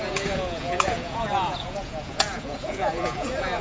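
Spectators chattering, with three sharp smacks about a second and a half apart: a sepak takraw ball being kicked back and forth in a rally.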